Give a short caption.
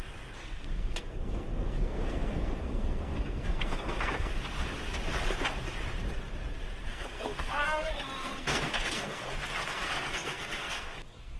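Off-road vehicles crawling slowly over rock, their engines running low under heavy wind buffeting on the microphone, with indistinct voices.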